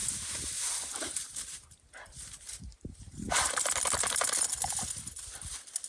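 Dogo Argentinos moving about and playing in snow, their paws scuffing and crunching it, with a louder run of rapid crunching and rustling in the middle.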